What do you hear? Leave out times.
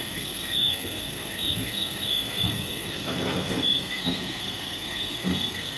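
Night insects chirping steadily in a high-pitched, pulsing trill, with a few soft rustling bumps close by.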